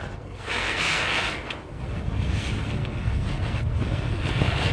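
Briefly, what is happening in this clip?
Rustling and scraping handling noise as a gloved hand and sleeved arm work among the hoses and wiring of a car's engine bay.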